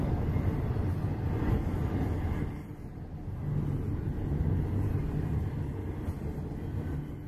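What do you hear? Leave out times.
Intermodal freight cars, double-stack container well cars and trailer flatcars, rolling past: a steady rumble of steel wheels on rail with scattered clatter from the passing trucks.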